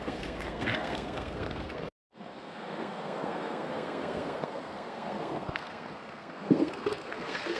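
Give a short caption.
A river's current runs steadily over stones, making an even rushing noise.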